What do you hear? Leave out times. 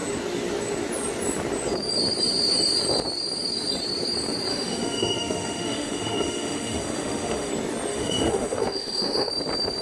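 Ex-JR East 205 series KRL electric commuter train moving along the station platform: a steady rumble of wheels on the track.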